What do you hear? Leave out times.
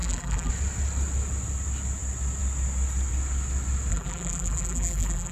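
Diesel switcher locomotive's engine running as it moves slowly toward the listener, a steady low rumble that grows louder over the stretch.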